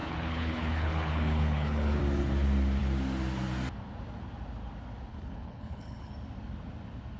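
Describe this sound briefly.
Sports-car engines pulling away through town traffic. First a McLaren's engine climbs steadily in pitch as it accelerates. After a sudden drop to general traffic, more engine notes rise and fall with gear changes.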